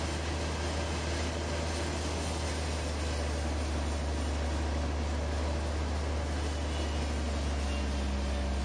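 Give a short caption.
Large band saw running steadily with a loud, deep hum as its blade cuts a wide wooden slab.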